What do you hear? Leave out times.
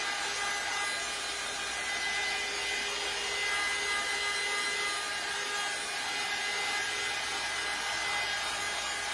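Small handheld heat tool running steadily, its fan blowing hot air with a high whine over the noise, drying wet paint on a wooden surface.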